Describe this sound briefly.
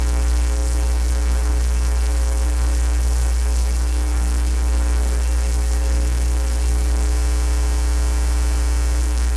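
Steady electrical mains hum on the audio feed.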